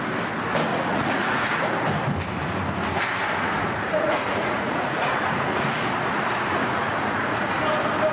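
Ice hockey in play: a steady wash of skates scraping and carving on the ice, with occasional sharp clacks of sticks and puck.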